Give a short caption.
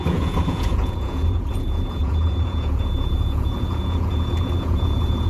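Dash warning chimes and an evenly pulsing high beeper at key-on.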